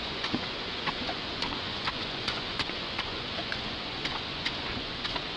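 Steady rushing of a waterfall, with irregular sharp clicks, about two to three a second, from a Pembroke Welsh corgi's claws tapping on the steps as it walks.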